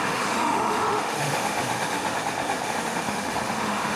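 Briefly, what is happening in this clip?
1986 Honda Spree 50cc two-stroke scooter engine running on the bench.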